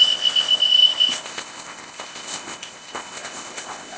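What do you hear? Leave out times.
Flock of domestic pigeons cooing, with wings flapping now and then.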